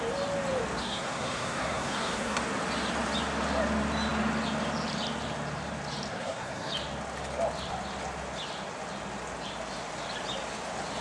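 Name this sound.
birds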